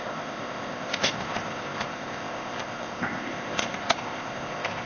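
A few separate keystrokes on a computer keyboard, a pair about a second in and another pair near the end, over the steady hum of running computers.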